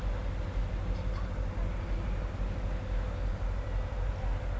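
Passing ferry's engines running: a deep, steady rumble that swells and dips, with a constant hum above it.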